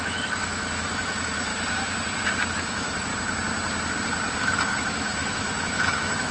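ATV engine running steadily at low speed, faint, with a few light knocks.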